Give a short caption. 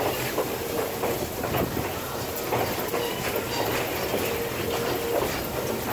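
Passenger train in motion, heard from aboard a coach: steady running noise with wheels clacking and the car knocking and rattling, the clacks coming irregularly throughout.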